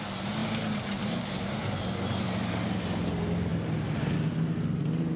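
An off-road competition 4x4's engine running under load as it drives up a dirt track and passes close by, growing steadily louder.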